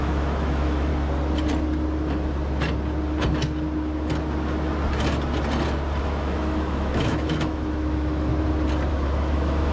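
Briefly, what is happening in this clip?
Caterpillar 312 hydraulic excavator's diesel engine running steadily under load, a low drone with a held tone that wavers slightly.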